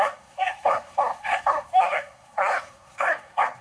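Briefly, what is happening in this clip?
A pack of beagles baying while running a rabbit's trail.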